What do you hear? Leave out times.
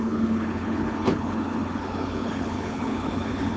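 Robit V7S Pro robot vacuum running on carpet.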